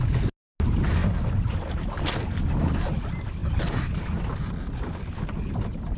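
Wind buffeting the microphone on an open boat at sea, a steady low rumbling rush of noise, cut by a brief dropout to silence just under a second in.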